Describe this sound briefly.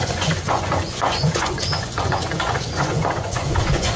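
Alföldi-Körösi tumbler pigeons cooing low, with many quick light taps scattered throughout as the birds peck at seed on a hard floor.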